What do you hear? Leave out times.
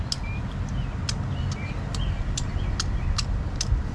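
Wind rumbling on the microphone, with scattered sharp clicks and short bird chirps.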